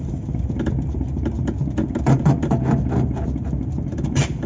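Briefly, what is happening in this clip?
Top-load washing machine running underneath its tub.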